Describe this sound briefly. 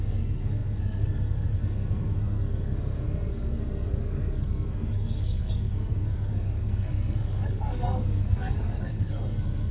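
Car engine idling, heard from inside the cabin as a steady low rumble.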